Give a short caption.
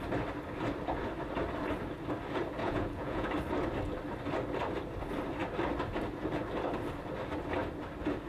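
Hoover Dynamic Next front-loading washing machine in its wash phase, the drum tumbling wet laundry with soft irregular thuds and sloshing.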